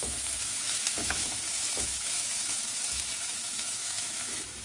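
Chopped onions sizzling in hot ghee in a non-stick pan, stirred with a silicone spatula that gives a few scraping strokes. The sizzle drops suddenly near the end.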